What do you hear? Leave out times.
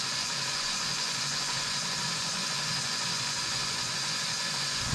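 Small battery-powered Lego Technic electric motor whirring steadily through its plastic gear train as it turns the model tractor's cab round.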